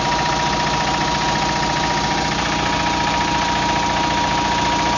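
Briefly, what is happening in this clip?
A 25 hp Petter diesel engine running steadily at a flour mill (atta chakki), with a rapid, even knock and a steady high-pitched whine over it.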